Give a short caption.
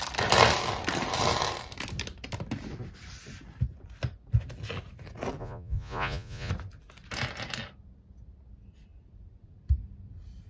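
Plastic bags of Lego pieces being torn open and crinkled by hand, a long stretch of rustling and crackling, with a few sharp clicks of bricks landing on the table.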